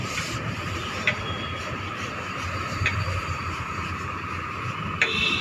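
A small round paintbrush stroking on fabric stretched in an embroidery hoop: faint rubbing with three light clicks, the sharpest near the end, over a steady background hum.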